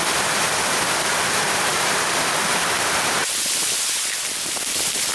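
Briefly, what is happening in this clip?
River rapids rushing, a steady loud noise.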